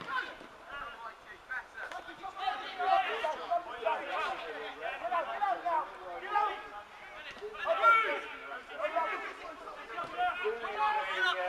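Indistinct voices of players and spectators at an outdoor football match, talking and calling out, with louder shouts about two and a half and seven and a half seconds in; no words come through clearly.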